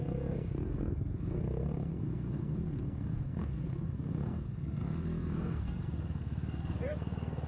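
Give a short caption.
Off-road motorcycle engines revving up and down again and again as dirt bikes pass close by on the trail, over a steady low rumble.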